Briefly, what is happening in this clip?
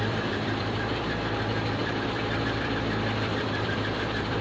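Belarus 510 tractor's diesel engine running at a steady speed, driving a wheat thresher through its PTO shaft, with the thresher's drum and belts running alongside in one loud, unbroken mechanical drone.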